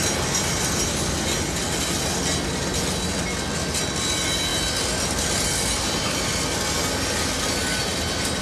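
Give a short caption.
Freight train rolling across a bridge: a steady rumble and clatter of wheels with faint high squeal.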